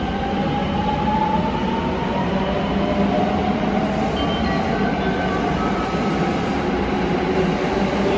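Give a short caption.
A JR West 281 series limited express pulling away and accelerating.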